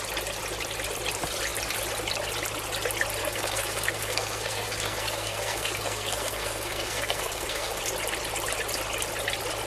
Stream Katschberg 4
Bubbling stream in Katschberg, Austria